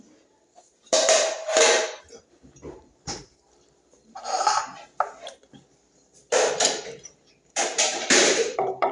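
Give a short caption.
Eating by hand from a glass bowl: chewing and mouth noises come close to the microphone in separate bursts with quiet gaps, along with short clinks and knocks from the bowl being handled.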